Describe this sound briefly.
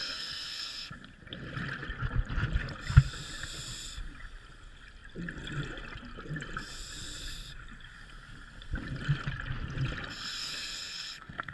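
A scuba diver breathing through a regulator underwater. Each inhale gives a hiss, each exhale a burst of bubbling.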